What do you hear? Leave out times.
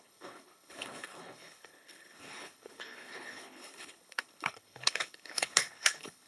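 Rustling and handling noises from the camera being moved.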